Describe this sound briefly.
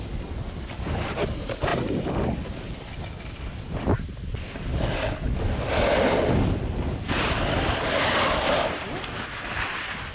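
Wind buffeting the action-camera microphone throughout.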